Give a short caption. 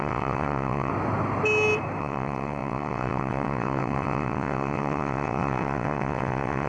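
Single-cylinder Bajaj Avenger motorcycle riding at about 55–60 km/h: steady engine running under a rush of wind and road noise, with traffic around.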